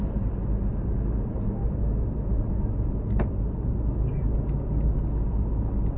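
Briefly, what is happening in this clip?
Hokuriku Shinkansen train heard from inside the passenger car as it pulls away: a steady low running rumble.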